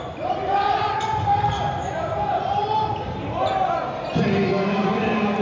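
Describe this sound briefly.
Basketball dribbling and bouncing on a gym's hardwood floor during live play, mixed with continual shouting and chatter from players and spectators.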